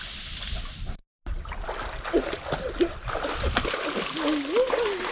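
River water splashing, with faint distant voices calling. The sound cuts out for a moment about a second in.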